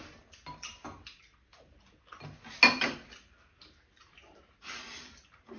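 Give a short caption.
Metal spoons clinking and scraping against ceramic bowls at a meal, in scattered short knocks.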